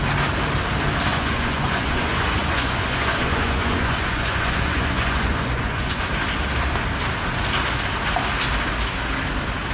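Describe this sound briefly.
Back of a palette knife dabbing and dragging thick acrylic paint on a paper painting pad: a soft, steady scratchy rustle with a few light clicks.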